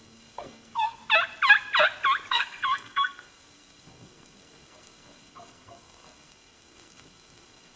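Wild turkey calling: a quick run of about eight loud notes starting about half a second in, then a fainter run of about five similar notes a couple of seconds later, likely from another bird further off.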